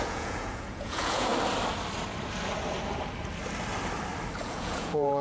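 Small waves washing onto the river beach at the water's edge, with wind on the microphone; one wave swells up louder about a second in.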